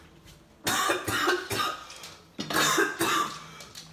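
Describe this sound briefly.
A man coughing in repeated fits, choking on very spicy food he has just been fed.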